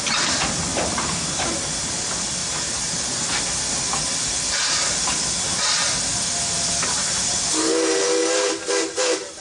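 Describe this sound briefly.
Propane-fired steam locomotive running.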